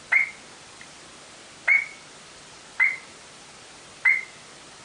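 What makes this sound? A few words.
parrot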